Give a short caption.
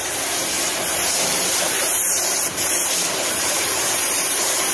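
High-pressure water jet from a motorcycle-wash pressure washer hissing steadily as it blasts grime off a styrofoam hydroponic board.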